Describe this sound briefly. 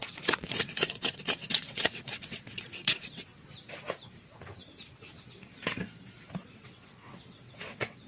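Scales being scraped off a whole rohu fish: a dense run of rapid scraping clicks.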